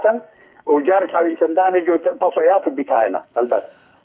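Only speech: a man talking over a telephone line, with its narrow, thin sound and a brief pause about half a second in.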